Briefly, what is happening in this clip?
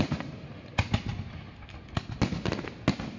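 Fireworks display: aerial shells bursting in quick succession, a dense, unbroken barrage of bangs.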